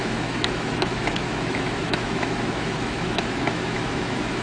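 Light clicks of the FrSky Taranis Plus transmitter's push buttons as its menu pages are stepped through: about ten short presses at uneven intervals, over a steady hiss.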